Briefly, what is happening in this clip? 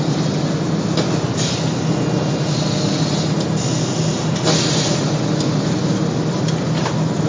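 Impeller bag-filling line running with a steady low machinery drone, overlaid by repeated short hisses of compressed air from the pneumatic actuators at irregular intervals as an ABB robot places empty bags on the filling spouts.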